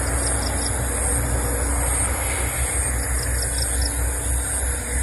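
Outdoor ambience: a steady low rumble under a continuous high insect drone. Two short runs of quick high chirps come through, one near the start and one about three seconds in.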